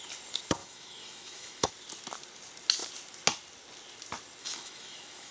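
A basketball hitting the hoop and bouncing on the ground: four sharp thuds spread about a second apart, with a few lighter knocks between.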